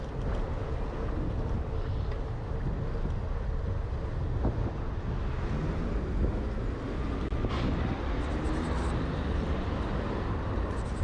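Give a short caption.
Steady rush of wind on the microphone of a bicycle rider's camera while riding, with road traffic running alongside.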